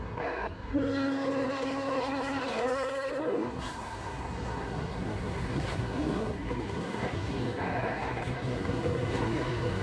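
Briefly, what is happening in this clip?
A CSX ET44AH locomotive's air horn blowing the grade-crossing signal of two long blasts, one short and one long as the freight approaches.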